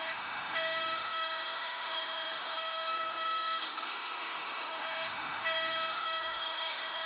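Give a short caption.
Millright Mega V XL CNC router milling a wooden board with a small end mill: the spindle runs with a steady high whine over the hiss of the bit cutting wood.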